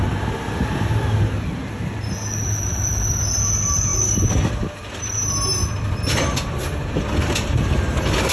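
Diesel engine of an automated side-loader garbage truck running steadily as it pulls up, with a high hiss partway through. In the second half come several sharp clunks, the loudest near the end, as the truck's mechanical arm grabs and lifts a recycling bin.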